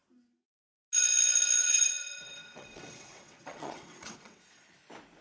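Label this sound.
school bell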